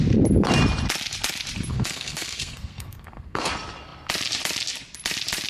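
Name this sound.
rifle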